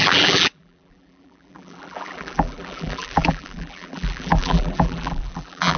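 A loud rushing noise that cuts off abruptly under a second in. After a second of silence come irregular crunches and rustles, like footsteps moving through dry brush.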